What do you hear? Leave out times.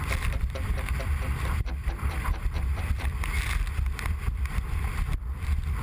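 A windsurf board planing at speed over choppy water: heavy wind rumbling on the microphone, with the spray and the board slapping over the chop making constant irregular cracks and splashes.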